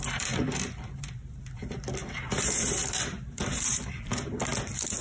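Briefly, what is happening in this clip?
Plastic pony beads clicking and rattling against each other as a beaded kandi cuff is turned in the hands and threaded.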